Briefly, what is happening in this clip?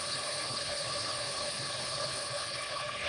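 3-inch scale Aveling & Porter steam tractor standing in steam with a low steady hiss and hum.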